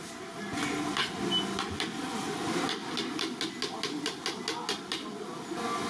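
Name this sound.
tool knocking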